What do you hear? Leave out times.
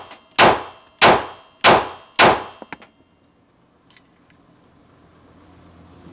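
Springfield Armory Hellcat 9mm pistol firing eleven shots, each a sharp crack with a short ringing tail.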